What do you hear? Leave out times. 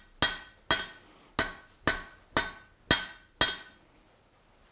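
Hand hammer striking a hot steel bar on an anvil to forge a taper.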